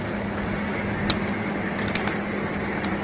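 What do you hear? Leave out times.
Light clicks and taps of cardboard takeaway boxes being handled and set down on plates, over a steady background hum and hiss.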